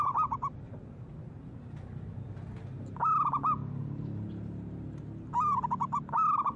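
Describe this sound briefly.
Zebra dove (perkutut) cooing.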